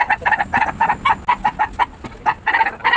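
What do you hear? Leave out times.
Chickens clucking in a rapid, irregular series of short calls.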